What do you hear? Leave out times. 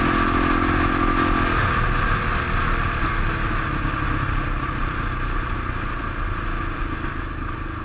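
Honda dirt bike's engine running under throttle while riding.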